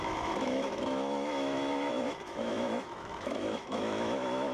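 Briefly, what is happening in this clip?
Kawasaki KDX220's two-stroke single-cylinder engine running under load as the dirt bike is ridden along a trail, its pitch rising and falling again and again with the throttle, heard close from on the bike.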